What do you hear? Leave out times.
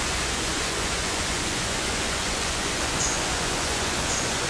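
Steady rush of falling water, with small birds giving thin, high chirps in quick runs several times.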